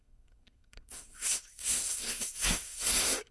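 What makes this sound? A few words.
breathing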